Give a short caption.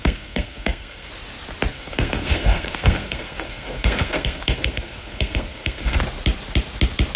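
Stylus tip tapping and clicking on a tablet's glass screen during handwriting.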